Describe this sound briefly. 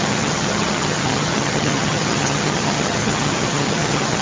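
Steady rushing noise throughout.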